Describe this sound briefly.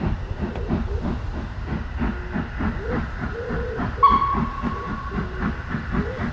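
LNER D49 three-cylinder 4-4-0 steam locomotive 'Morayshire' approaching with a passenger train. Its exhaust beats grow steadily louder as it nears.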